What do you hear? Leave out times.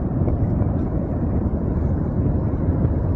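Steady low rumbling noise of an outdoor phone recording made within sight of an erupting volcano's ash cloud.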